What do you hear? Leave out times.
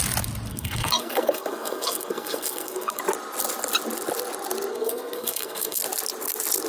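Plastic wrapping crinkling and tearing in quick, irregular crackles as it is picked open around a book, sped up.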